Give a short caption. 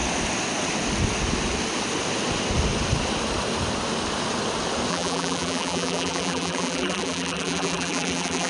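Steady rush of a small stream cascading over volcanic rock ledges into the sea, mixed with waves washing over the rocks.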